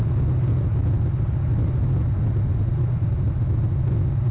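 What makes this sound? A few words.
rumble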